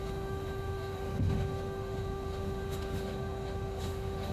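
A semi-truck cab with the truck idling: a steady low hum and rumble with a fast, even light ticking about five times a second, and one dull thump a little under one and a half seconds in.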